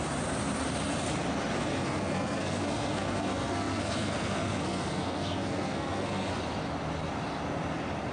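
Fire engine's diesel engine running as it drives away up the street, a steady rumble mixed with road noise.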